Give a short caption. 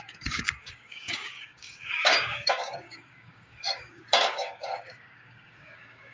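Thin sheet-metal pieces clinking and knocking against a steel bar as they are picked up and handled: about six sharp metallic knocks with brief ringing.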